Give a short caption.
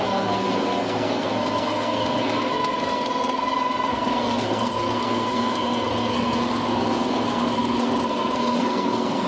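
Horizontal ring-die feed pellet mill running steadily while meal is fed into it: a constant machine hum with a steady high whine.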